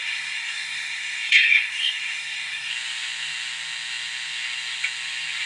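One sharp clink of steel kitchen utensils about one and a half seconds in, with a brief ring and a smaller clink just after, over a steady hiss. A couple of faint ticks of utensil handling follow.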